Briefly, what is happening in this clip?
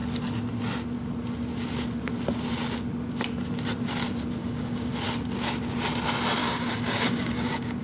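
Utility knife blade cutting through the foam of an RC flying wing in short back-and-forth sawing strokes, slicing a thin layer off the bottom of the bay.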